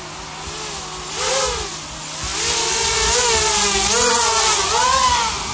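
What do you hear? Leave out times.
FPV drone's motors and propellers whining.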